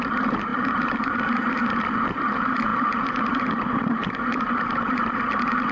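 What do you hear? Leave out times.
Steady riding noise of a mountain bike rolling down a dirt singletrack: tyre rumble, rattle and wind, picked up by a camera mounted on the bike or rider, as an unbroken drone.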